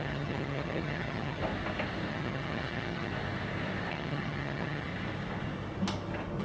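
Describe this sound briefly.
Bosch Exxcel condenser tumble dryer running a drying cycle with a load of towels: a steady motor hum and drum rumble.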